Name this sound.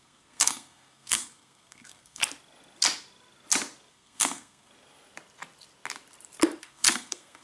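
slime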